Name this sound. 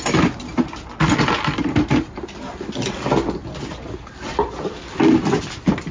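handsaw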